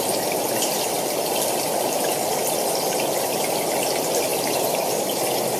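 Steady rush of flowing water.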